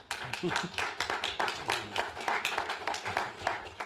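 Audience applauding: a dense run of hand claps, with some voices mixed in.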